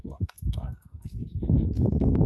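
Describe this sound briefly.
Light metallic clicks and clinks of a KP-320 body-grip trap and its wire being handled as a large beaver is lifted from the snow.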